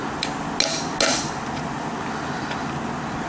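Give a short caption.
Irregular sharp clicks and clinks of small metal tools and wooden knife-handle scales handled and set down on a steel workbench.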